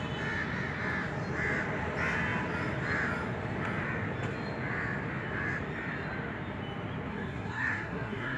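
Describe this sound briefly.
Bird calling outdoors.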